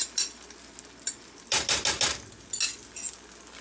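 Metal cutlery clinking against dishes in a kitchen: two sharp clinks in the first half second, a quick run of four or five about halfway through, and one more a second later.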